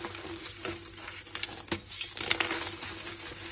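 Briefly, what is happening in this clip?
Pink gym chalk blocks being crushed, a run of irregular crunches and soft crumbling crackles over a steady low hum.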